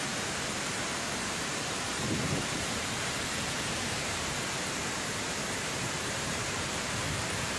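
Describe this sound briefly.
Tarbela Dam's outlet jets discharging: a loud, steady rush of water and spray.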